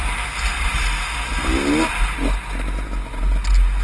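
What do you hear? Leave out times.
Dirt bike engine revving hard, its pitch climbing and falling again and again as the rider works the throttle and gears, with brief lulls where the throttle is shut.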